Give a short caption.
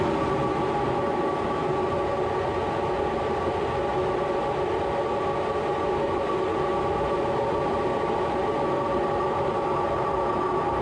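Steady jet engine and airflow noise inside the cockpit of a Su-34 fighter-bomber, a loud rumble with several steady whining tones.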